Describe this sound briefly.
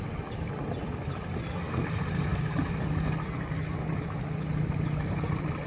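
A steady engine drone.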